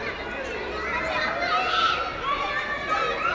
Porte Saint-Denis, Paris, France - Children in a playground
In the Jardin Saint-Lazare school, young children are playing in a large playground during the lunchtime.
2 May 2017, 13:15